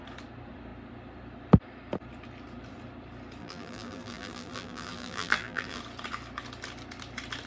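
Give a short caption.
Pokémon trading cards and a foil booster-pack wrapper being handled.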